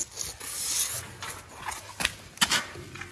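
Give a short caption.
Ratcheting wrench clicking and scraping as a bolt at the base of a fuel transfer tank is tightened.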